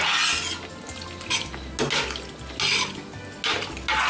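Long metal spoon stirring hominy and red chile broth in a large stainless steel stockpot: the liquid swishes and sloshes in surges, with a few sharp clinks of the spoon against the side of the pot.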